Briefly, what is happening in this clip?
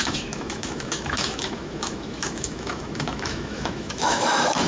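Plastic spiral cable wrap clicking and rustling as it is wound around two cables, in quick irregular ticks.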